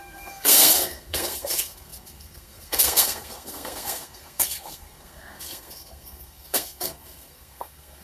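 Steel tape measure being pulled out and handled against a wall: a handful of short scraping, rustling noises, the loudest about half a second in.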